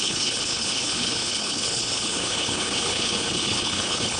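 Belt grinder running steadily, grinding a small metal Showa shock compression adjuster part held against the belt to sand its face flat.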